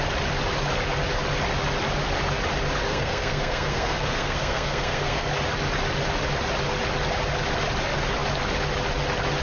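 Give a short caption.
Recorded rain falling steadily, an even rush of water with no pauses, with a few faint steady hum-like tones underneath, the highest one pulsing gently.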